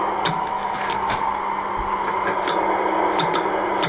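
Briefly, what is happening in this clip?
Receive audio from an Icom IC-745 HF transceiver tuned on the 80 m band: steady band-noise hiss with a faint steady tone and a few scattered sharp clicks. No mains hum is heard, which shows the receiver is free of the humming problem.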